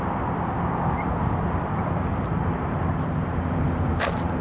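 A steady rushing hiss, then from about four seconds in a rapid run of sharp scrapes and knocks as the foam Multiplex Funjet RC jet belly-lands and skids across hard dirt.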